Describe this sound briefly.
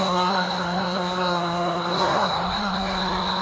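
Voyager 3 drone's electric motors and propellers buzzing steadily in flight, with a constant high whine above. The pitch dips and recovers briefly several times as the throttle changes.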